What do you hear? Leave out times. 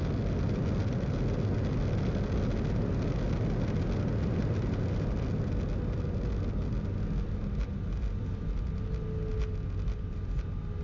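Airbus A319 cabin noise during the landing roll: a steady loud rumble of the engines and the wheels on the runway, with a faint wavering engine whine.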